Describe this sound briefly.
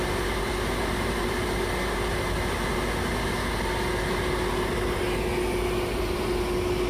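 A small river tanker's diesel engine droning steadily underway, with one strong steady hum note over a rushing noise of wind and water.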